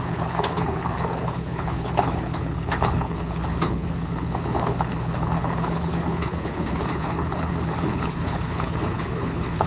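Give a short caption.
2005 Ford F350's 5.4 L Triton gas engine running steadily.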